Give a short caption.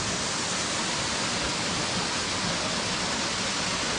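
Steady rushing of a waterfall and its stream splashing over rocks.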